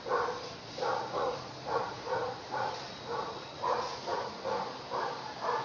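Dog barking repeatedly in short, evenly spaced barks, about two a second.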